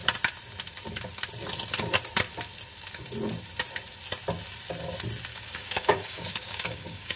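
Small marinated anchovies shallow-frying in a little oil in a nonstick pan: steady sizzling with many sharp pops and crackles, the popping that shows the underside is done and the fish are ready to turn. A spatula turns the fish, scraping and tapping against the pan.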